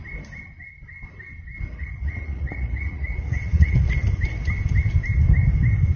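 A bird repeating a short chirp about four times a second, stopping about five and a half seconds in, with a faint steady high whine above it. Underneath, a low rumbling noise grows steadily louder.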